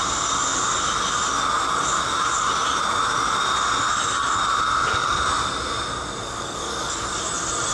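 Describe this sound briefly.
Ultrasonic dental scaler running with its water spray, a steady high whine and hiss as the vibrating tip scales heavy tartar off the teeth.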